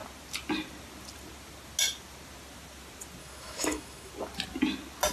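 Metal spoon clinking a few times against a steel pot and plastic food containers, the sharpest clink about one and a half seconds in, then soft sips of soup from the spoon near the end.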